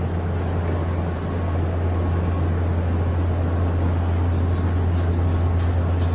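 Exhibition hall ambience: a steady, loud low hum under a general wash of hall noise, with a run of short sharp clicks near the end.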